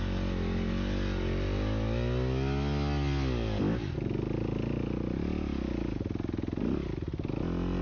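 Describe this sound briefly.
Dirt bike engine revving up and down under varying throttle.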